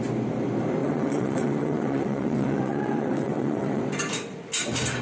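A steady low rumble. About three and a half to four and a half seconds in come a few sharp knocks and clatters, the loudest a single knock near the end.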